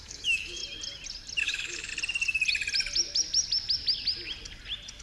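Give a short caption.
Songbirds chirping and singing: quick series of short, high, downward-sweeping notes.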